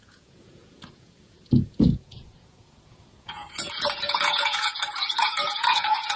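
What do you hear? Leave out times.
Spring-coil wire whisk beating eggs in an enamel bowl.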